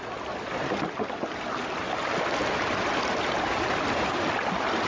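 Fast-flowing stream water rushing and splashing steadily around a small hand-held turbine set down in the current.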